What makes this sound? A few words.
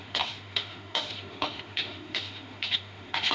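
container tapping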